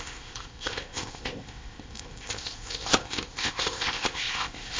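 Paper banknotes and a plastic binder envelope rustling and crinkling softly as they are handled, with a few sharper clicks, one about three seconds in.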